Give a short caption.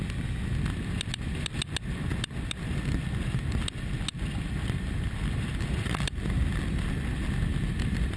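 Wind buffeting the onboard camera microphone in a low, gusty rumble, with the 2001 Kawasaki ZX-6R's inline-four engine running underneath while riding.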